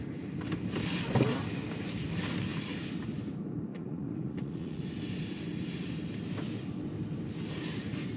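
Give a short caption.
Low, steady road and tyre noise inside the cabin of a Tesla Model X, an electric car with no engine sound, rolling slowly.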